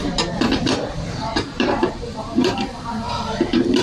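Steel T-wrench clinking against the bolt and the steel step grill rack as its mounting bolt is tightened: about half a dozen sharp metallic clicks at irregular intervals.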